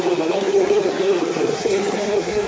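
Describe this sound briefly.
Metro train's traction motors whining as it pulls away.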